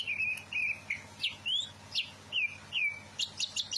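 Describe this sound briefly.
Male greater green leafbird singing a long, unbroken stream of quick, varied chirps and whistled notes that sweep rapidly up and down in pitch.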